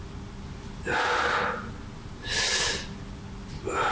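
A man breathing hard through his press-ups: two forceful breaths, about a second in and just before the three-second mark, with a third starting right at the end, each timed with a lowering or a push.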